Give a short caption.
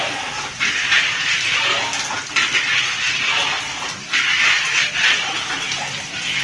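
Gulab jamun balls deep-frying in a wide karahi of hot oil.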